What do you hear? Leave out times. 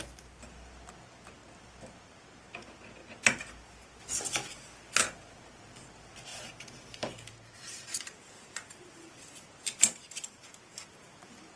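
Small metal pieces being handled on a bench: a brass eccentric blank, a steel scriber and a steel angle template clicking and tapping against each other and the paper-covered surface. A dozen or so scattered sharp clicks.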